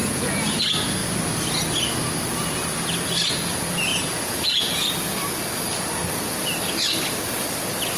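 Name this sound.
bird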